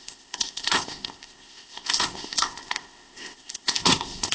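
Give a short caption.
Foil wrapper of a trading card pack crinkling and tearing as it is opened by hand, in two spells.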